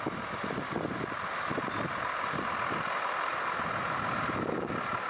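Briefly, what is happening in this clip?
Diesel railmotor of the Savannahlander, a Queensland Rail 2000-class rail motor, running as it rolls slowly across a timber trestle bridge, with irregular knocks and clatter from the wheels on the track under a steady engine note.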